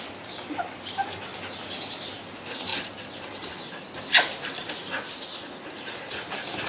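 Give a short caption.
Puppies' paws and claws pattering and clicking on terracotta floor tiles as they scamper and play, in scattered irregular taps.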